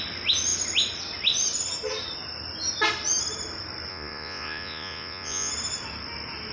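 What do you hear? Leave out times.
Birds calling.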